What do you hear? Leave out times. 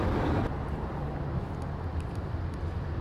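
Street traffic ambience: cars on a town street.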